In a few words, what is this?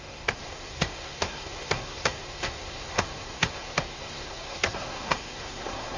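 clock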